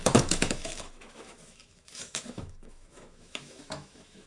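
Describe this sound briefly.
Packaging being handled and torn open by hand.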